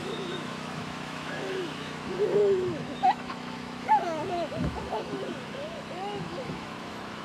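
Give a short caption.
Outdoor playground sound: short wordless vocal sounds from young children over a steady low mechanical hum.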